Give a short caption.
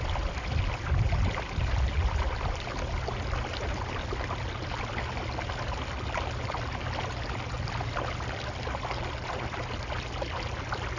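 Water trickling and splashing steadily in a koi pond's water feature.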